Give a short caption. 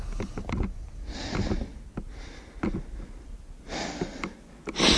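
A mountain bike rolling down a dirt singletrack, heard from a body-mounted action camera: tyres crunching over dirt and gravel, the bike rattling, and wind buffeting the microphone in gusts.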